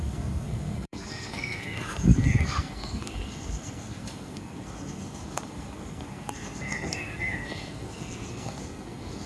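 Birds chirping, short repeated calls, with a brief low thump about two seconds in.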